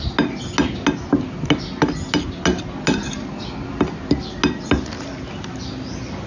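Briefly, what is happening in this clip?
Metal spoon clinking against a ceramic bowl while stirring a dry flour mix.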